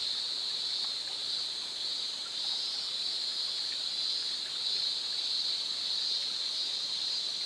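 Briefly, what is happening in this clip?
Shallow forest stream trickling, a steady hiss of running water.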